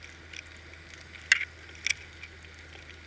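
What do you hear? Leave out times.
Muffled underwater noise heard through a GoPro's waterproof housing on a fishing line.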